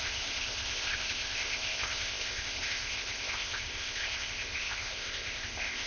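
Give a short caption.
Chicken thighs shallow-frying skin side down in about half an inch of hot oil in a cast iron skillet: a steady sizzle with fine crackling pops.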